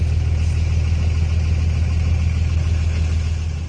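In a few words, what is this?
boat motor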